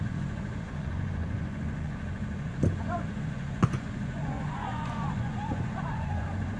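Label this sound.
hum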